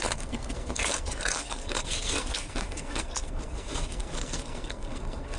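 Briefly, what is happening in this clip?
Close-up crunching bites and chewing of crispy roast pork crackling skin: small crackles throughout.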